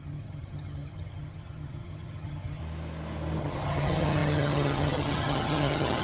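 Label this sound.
truck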